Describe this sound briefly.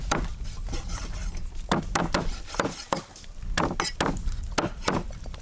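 A cleaver chopping a raw whole chicken into pieces on a thick wooden chopping block.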